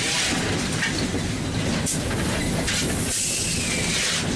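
Steam locomotive No. 630 heard from inside its cab while under way: a steady, loud rumble and clatter of the engine and wheels. Two longer washes of hiss rise over it, one at the start and one about three seconds in.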